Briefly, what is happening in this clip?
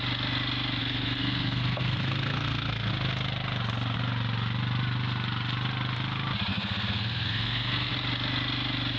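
Quad bike (ATV) engine running steadily.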